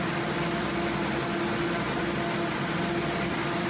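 Alternator test stand running steadily: its electric drive motor spinning a belt-driven GM 50 amp one-wire alternator, a constant hum and whine over a hiss of fan noise. The alternator is charging at about 14.4 volts under almost no load.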